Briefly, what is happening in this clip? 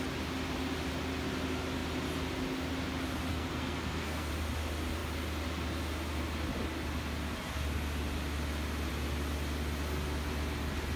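Mobile crane's engine running steadily under load with a low drone.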